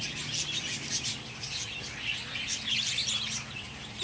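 A flock of budgerigars (parakeets) chirping and chattering in many quick overlapping calls, over a low steady hum.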